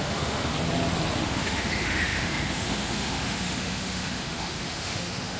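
Steady rain falling on forest foliage: a continuous even hiss. A brief, faint high call sounds about one and a half seconds in.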